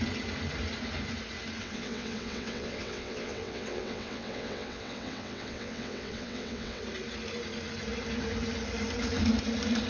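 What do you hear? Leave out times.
Battery-powered Plarail toy shinkansen trains running on plastic track: a steady small-motor whir with the rattle of the wheels on the rails.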